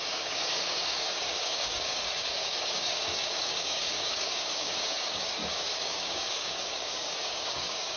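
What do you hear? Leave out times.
Smoked beef and freshly added pumpkin leaves sizzling in an aluminium saucepan.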